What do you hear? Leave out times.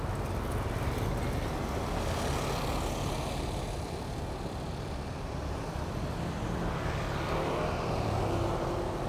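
Steady street traffic rumble from passing motorbikes and cars.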